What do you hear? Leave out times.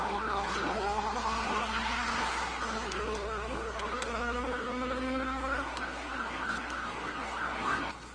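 Emergency vehicle sirens.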